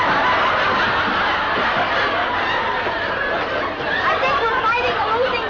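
Studio audience laughing: a dense, loud wave of laughter for the first three seconds or so that thins into scattered laughs.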